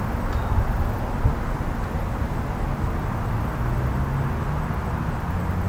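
Steady outdoor ambience of a residential street: an even hiss with a low rumble beneath it.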